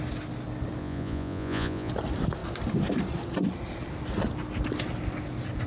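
Gloved hands digging through loose soil in a raised bed to pull out potatoes: soft rustling with a string of irregular knocks and thumps, the loudest a little past the middle. A faint steady hum runs underneath.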